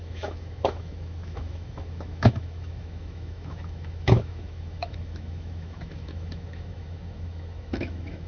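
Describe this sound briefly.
Scattered clicks, taps and knocks of printer parts being handled and fitted.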